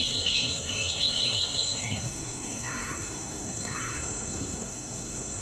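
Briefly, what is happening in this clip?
Steady high-pitched insect drone with bird calls over it. A run of evenly repeated notes comes first.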